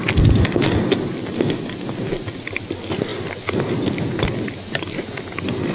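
A man faintly chewing a small communion wafer, with scattered soft mouth clicks.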